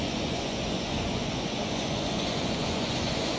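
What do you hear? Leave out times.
Hail falling steadily in a heavy hailstorm, an even constant hiss of stones striking the ground and surfaces. A few short sharp sounds cut through it.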